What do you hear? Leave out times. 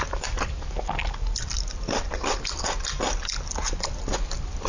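Close-up eating sounds of thick, sauce-coated Xinjiang fried rice noodles: steady wet chewing and lip smacks, broken by several loud slurps as mouthfuls of noodles are drawn in.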